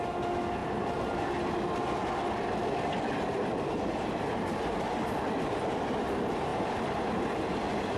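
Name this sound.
train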